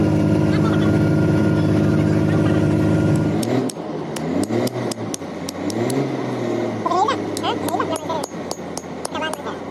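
A steady mechanical drone for about four seconds, cut off suddenly; then a series of sharp metallic clicks and scrapes as a screwdriver picks the old seal out of a hydraulic cylinder's steel gland housing.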